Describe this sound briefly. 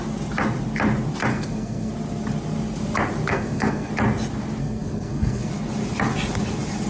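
Kitchen knife chopping green peppers and a tomato on a cutting board: sharp knocks of the blade hitting the board, in short irregular runs of a few strokes. A steady low hum runs underneath.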